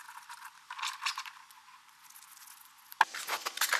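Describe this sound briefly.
Hand tools working the wood strips of a cedar strip canoe hull: scraping and shaving strokes.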